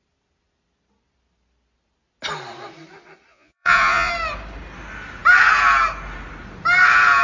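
Domestic cats yowling in a face-off: three long, wavering yowls about a second and a half apart, starting about three and a half seconds in after a stretch of silence.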